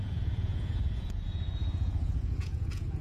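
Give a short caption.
Road traffic going past a roadside stall, a steady low rumble, with a few sharp clicks.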